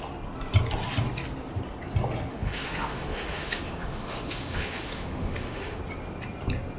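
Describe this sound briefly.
Close-up eating sounds: chewing and mouth smacks, with the wet squish of rice and curry being mixed by hand on steel plates, coming as irregular soft clicks and smacks.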